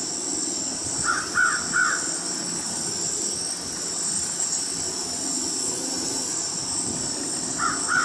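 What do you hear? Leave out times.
Outdoor ambience.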